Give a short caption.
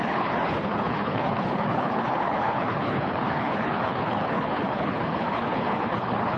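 RS-25 liquid-hydrogen/liquid-oxygen rocket engine firing steadily during a static hot-fire test: a continuous, unbroken rushing noise of exhaust that holds one level throughout.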